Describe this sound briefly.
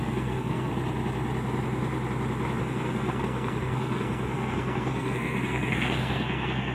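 Kubota combine harvester's diesel engine running steadily, with its machinery working while rice grain is unloaded through the auger.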